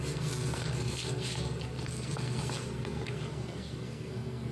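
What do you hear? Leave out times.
A metal spoon stirring wet flour batter in a glass bowl, with irregular scrapes and clinks against the bowl as water is poured in to thin it, over a steady low hum.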